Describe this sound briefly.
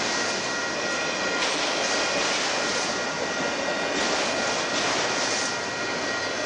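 Union Pacific auto rack freight cars rolling past at a steady pace: a continuous loud rumble and clatter of steel wheels on rail, with a steady high-pitched wheel squeal running through it.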